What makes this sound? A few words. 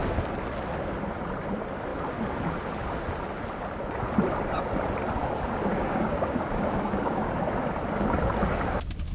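water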